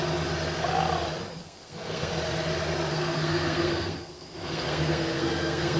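xArm 7 seven-axis robot arm's joint servo motors and harmonic-drive gearing whirring with a steady hum as the arm moves through a demo motion. The whir comes in three moves, dipping briefly about one and a half seconds in and again just under four and a half seconds in.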